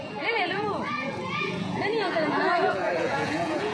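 Speech: a woman talking, with street background noise.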